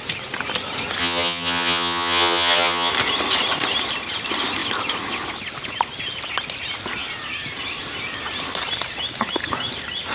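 Small birds chirping and calling, with scattered sharp clicks and light rustling over a faint outdoor background.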